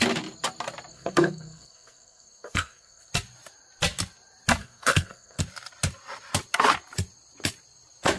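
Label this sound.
bamboo knocking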